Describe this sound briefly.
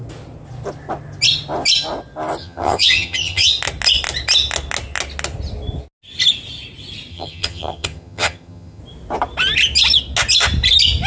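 Javan myna (jalak kebo) singing a long, varied run of chattering notes, rapid clicks and short whistles, broken by brief pauses between phrases.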